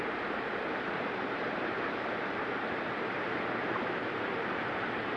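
Steady rushing of fast-moving floodwater, an even, unbroken noise.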